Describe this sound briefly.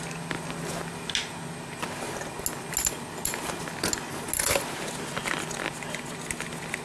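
Metal hand tools clinking and clicking against the engine's metal fittings as the injector and glow plug connections are worked loose: irregular sharp clicks, with a faint low hum underneath.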